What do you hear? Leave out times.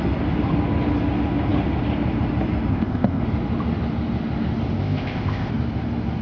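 GA8 diesel locomotive pulling a ballast work train, its engine running with a steady drone that slowly fades as the train moves away.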